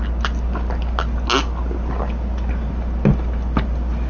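Close-miked mouth sounds of someone drinking milk from a mug: a few small clicks and swallows, then a short low knock a little after three seconds in as the mug is set down, over a steady low hum.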